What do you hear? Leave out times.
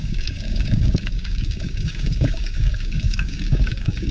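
Muffled underwater water noise and gurgling picked up by a submerged action camera.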